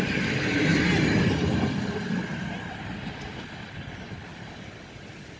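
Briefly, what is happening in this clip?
Steam-hauled passenger train passing close by: old carriages rolling past with the rumble and clatter of wheels on rails.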